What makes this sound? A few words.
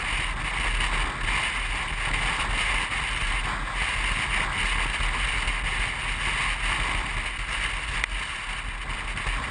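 wind noise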